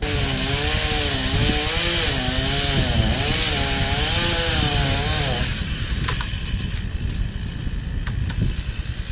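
Two-stroke chainsaw cutting into a tree, its engine note wavering up and down under load, then running quieter from about five and a half seconds in.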